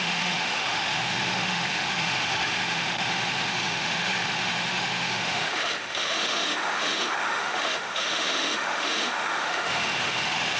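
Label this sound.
toy tractor motor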